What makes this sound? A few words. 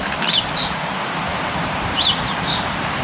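wind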